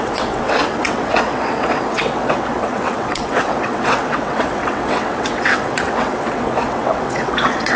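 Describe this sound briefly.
Close-up eating sounds of fried chicken in sambal and petai beans: biting and chewing, with many short wet clicks and crackles and a few louder crunches.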